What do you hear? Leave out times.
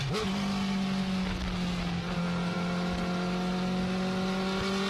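Legend race car engine heard from inside the cockpit, running hard at speed.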